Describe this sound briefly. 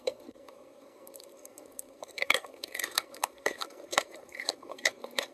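Close-miked crunching of a block of chalk being bitten and chewed: a dense run of crisp crackles and clicks, with clusters of louder crunches now and then.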